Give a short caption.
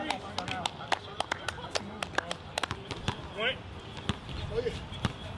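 A basketball being dribbled on an outdoor court: irregular sharp bounces, with quick runs of bounces in places. A long falling shout of "oh" opens it.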